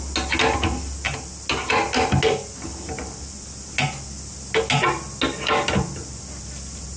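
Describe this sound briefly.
Spanner clicking and clinking against a nylock nut and the wheel axle on an electric golf cart's wheel leg as the nut is worked on by hand. The sound comes as irregular clusters of short metal clicks.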